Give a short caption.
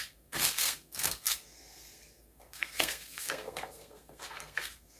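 Dry red onion skin and paper crackling and rustling in irregular clicks as they are handled and pressed flat by hand in a baking tray.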